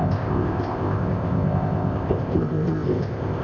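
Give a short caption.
Interior of a 1997 Neoplan AN440 transit bus under way: its CNG engine and drivetrain running, the engine note rising and falling as the bus speeds up and shifts, with knocks and rattles from the body.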